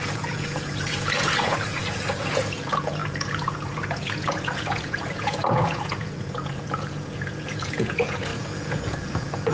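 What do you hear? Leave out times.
Kitchen tap water running into a plastic basin of water in the sink while a raw chicken is rinsed and rubbed by hand.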